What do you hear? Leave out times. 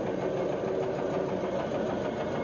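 Petter-type single-cylinder diesel engine driving a flour mill's belts and pulleys, running steadily.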